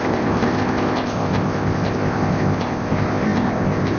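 Forklift engine running steadily with a low drone while the forklift lifts and moves a load, with a few faint clicks.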